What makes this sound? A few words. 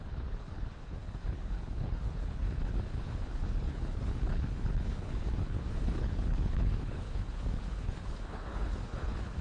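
wind noise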